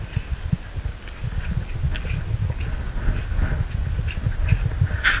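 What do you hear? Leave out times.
Low rumble of wind and jostling on the microphone, with irregular soft scuffs from a dog walking close by on a snowy path.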